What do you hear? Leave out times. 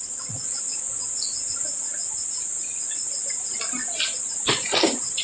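A steady, high-pitched insect chorus.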